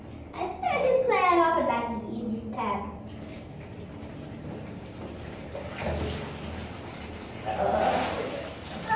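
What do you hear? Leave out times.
Water splashing and being tipped out of a plastic tub, in several short splashes over a low running-water noise.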